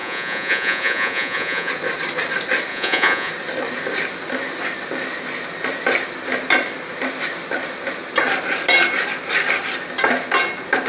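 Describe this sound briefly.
A spoon stirring and scraping a sizzling onion-and-green-masala mix in a stainless steel pot, with frequent uneven metallic clinks and scrapes over the steady hiss of frying.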